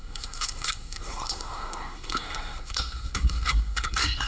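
Steel and fiber motorcycle clutch discs clicking and clinking against each other as they are handled and stacked, with a short metallic ring near the end.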